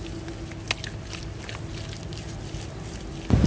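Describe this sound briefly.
Hands scooping wet mud and water at a river's edge: irregular splashing and sloshing with wet squelches.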